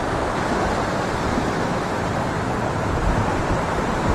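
Mountain stream rushing over rocks and small cascades, a steady wash of water noise.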